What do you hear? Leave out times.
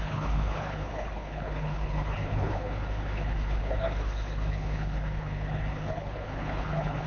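Semi-truck's diesel engine running slowly, a steady low hum heard from inside the cab.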